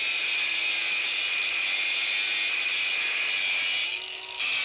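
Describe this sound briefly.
Angle grinder with a thin cut-off disc cutting through steel angle bar: a steady high whine over hiss.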